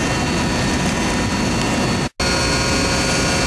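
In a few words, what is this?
ship machinery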